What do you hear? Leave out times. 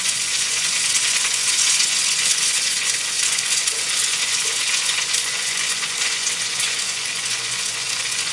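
Vermicelli pakoda batter deep-frying in hot oil in a small pan: a dense, crackling sizzle.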